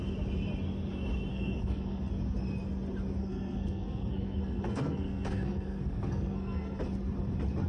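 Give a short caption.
An Indian express train's LHB coach running slowly through a station, heard from beside the coach: a steady rumble of wheels on the track with a low hum.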